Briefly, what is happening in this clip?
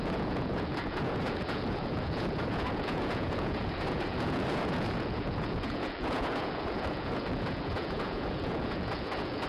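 Heavy wind buffeting the microphone held out of a moving train's carriage window, starting suddenly and staying loud, with the train's running noise underneath.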